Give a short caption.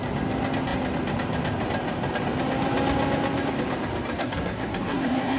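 Caterpillar D6 crawler bulldozer running and travelling over dirt: a steady diesel drone with the clatter of its steel tracks.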